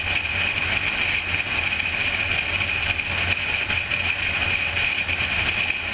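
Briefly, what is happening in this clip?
Car driving at highway speed: a steady rush of road and wind noise with a low hum underneath, unchanging throughout.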